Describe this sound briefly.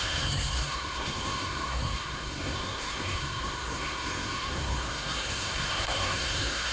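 Small electric pump on an electrolysis rig buzzing steadily, with a few faint clicks.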